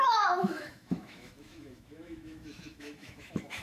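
A girl's short, high-pitched shout that falls in pitch, followed by a thump about a second in and then faint voices.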